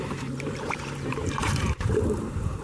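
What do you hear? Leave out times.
Hooked largemouth bass splashing and thrashing at the water's surface beside a small boat.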